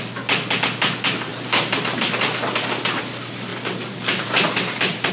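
Chalk tapping and scratching on a chalkboard as words are written: a quick, irregular run of faint taps, with a pause of about a second past the middle.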